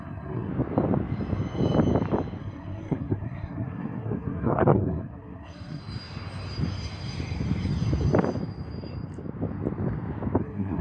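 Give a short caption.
BNSF intermodal freight train passing close by.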